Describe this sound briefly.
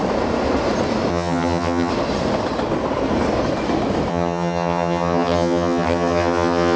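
CSX freight cars rolling past close by.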